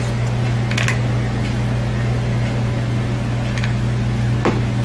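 Steady low hum of room or equipment noise, with a few soft clicks: one about a second in and two near the end.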